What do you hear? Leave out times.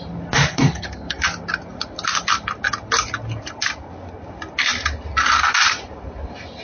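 Two eggs cracked open by hand over a plastic tub of crumbled tofu: a scatter of sharp eggshell cracks and clicks.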